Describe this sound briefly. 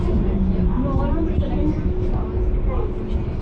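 Bombardier M5000 light-rail tram heard from the driver's cab.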